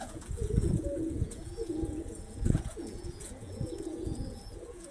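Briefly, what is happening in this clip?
Domestic pigeons cooing in a loft, low repeated calls from several birds.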